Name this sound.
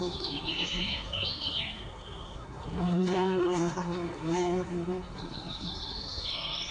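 insect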